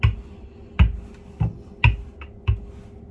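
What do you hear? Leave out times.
Wooden rolling pin rolling dough out on a wooden pastry board, knocking and clacking against the board as it is pushed back and forth.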